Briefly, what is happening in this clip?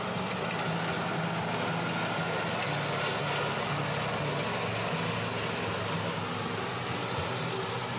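Toro TimeCutter ZS4200T zero-turn ride-on mower running steadily while its deck cuts through waist-high meadow grass.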